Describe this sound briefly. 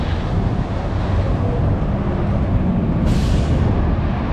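City street noise: a steady low rumble of traffic.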